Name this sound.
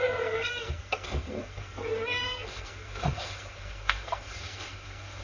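cat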